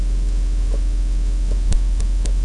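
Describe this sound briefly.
Loud, steady low electrical hum, like mains hum on a tape transfer.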